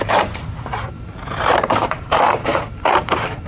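Scissors snipping through thin manila file-folder card in a run of short, irregular cuts along a traced line.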